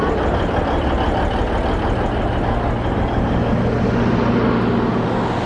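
Alishan Forest Railway diesel locomotive engine running, a loud steady rumble; about four seconds in a steadier low hum comes through.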